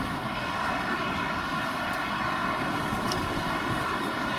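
Jet engines of a Lufthansa Airbus A380 (four Rolls-Royce Trent 900 turbofans) running steadily with the airliner on the ground: an even, many-toned whine over a low rumble.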